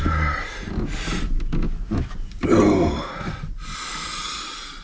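A man's stretching-awake breaths and groans: a heavy breath out about a second in, a short voiced groan near three seconds, and a long breathy sigh just after.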